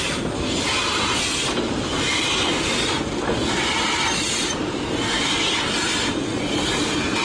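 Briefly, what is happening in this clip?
A steam locomotive being towed slowly.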